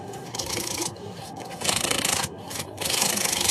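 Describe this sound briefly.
Sanding sponge rubbing back and forth over the wooden handle of an old brass clock winder, in runs of quick scratchy strokes broken by short pauses, sanding back a finish that is about to be varnished.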